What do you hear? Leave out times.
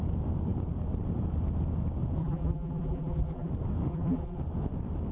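Steady low rumble of wind buffeting the microphone of a camera riding on a moving vehicle, mixed with road noise.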